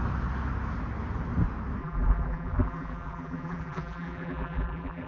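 Wind buffeting the microphone as a steady low rumble and hiss, with a few light knocks about one and a half and two and a half seconds in and a short burst of noise near the end.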